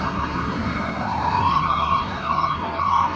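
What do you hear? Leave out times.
Several fire-engine sirens sounding at once as a convoy of fire trucks passes: slow rising-and-falling wails, rapid yelps and a two-tone hi-lo alternation, over the rumble of the trucks' engines.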